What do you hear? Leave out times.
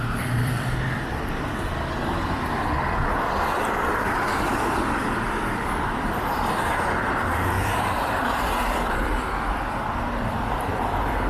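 City street ambience: steady traffic rumble and tyre hiss from passing cars, swelling and fading as vehicles go by.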